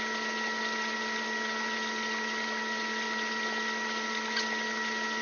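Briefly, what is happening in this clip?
Steady running hum and watery hiss of aquarium pumps, filters and air bubblers in a room full of fish tanks.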